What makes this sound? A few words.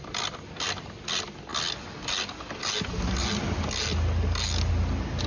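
ratchet wrench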